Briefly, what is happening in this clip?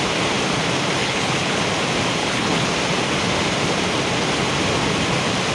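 Heavy rain pouring steadily onto a wet asphalt road, an even hiss of drops splashing into standing water.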